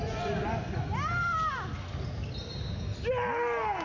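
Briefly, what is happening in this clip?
Basketball shoes squeaking on a hardwood gym floor: many short rising-and-falling squeaks in quick succession, thickest in the first two thirds. Under them are the thuds of a dribbled basketball and running footsteps.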